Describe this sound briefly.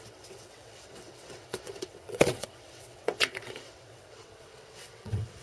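Plastic cups knocking and clattering against one another and the steel sink as they are picked up and moved about in a cluttered kitchen sink. The knocks are scattered and separate.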